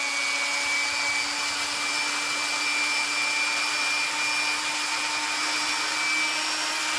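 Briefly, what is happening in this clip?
Dremel 3000 rotary tool with a flex shaft running free and unloaded, a steady high whine over a hiss.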